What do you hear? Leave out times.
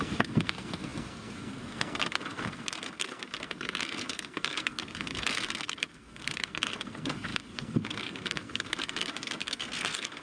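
Rain falling on a stopped vehicle's roof and windshield, heard from inside the vehicle as a dense, irregular patter of drop impacts.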